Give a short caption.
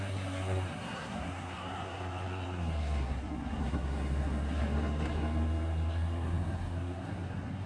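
Street traffic with trolleybuses and a truck.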